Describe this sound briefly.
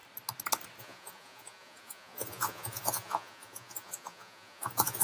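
Computer keyboard typing, faint, in short bursts of keystrokes with pauses between them.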